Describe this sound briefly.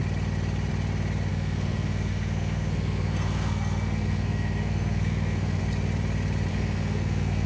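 Small engine running steadily at one constant speed.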